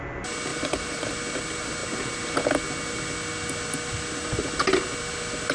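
A handful of light, sharp clicks and taps as the parts of an airsoft AEG gearbox shell are handled and fitted together, over a steady low hiss.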